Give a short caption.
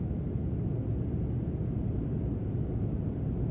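Steady cabin noise of a Boeing 787-9 at cruise, heard from a window seat: the low rumble of its Rolls-Royce Trent 1000 turbofans and the rush of air around the fuselage.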